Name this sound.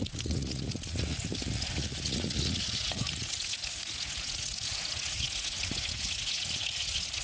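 frying food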